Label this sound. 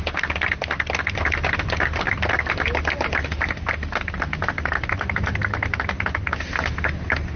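applause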